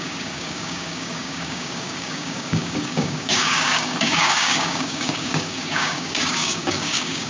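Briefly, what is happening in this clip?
Thick chili sambal simmering in a black wok with a steady low hiss and a few faint pops.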